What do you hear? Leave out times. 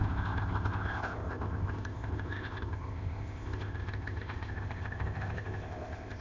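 Small crawler bulldozer's diesel engine running under load as it pushes soil with its blade.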